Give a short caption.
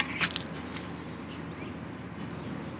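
Bamboo picking pole knocking and rustling among the leucaena tree's branches and pods: scattered sharp clicks and snaps over a quiet steady background.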